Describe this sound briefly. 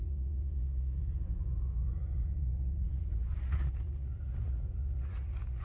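A 1994 Toyota Carina's engine idling steadily.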